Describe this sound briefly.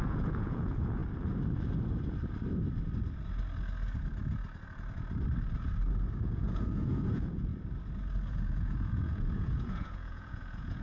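Enduro dirt bike engine running hard, its note rising and falling as the throttle is worked, with short drops off the throttle several times.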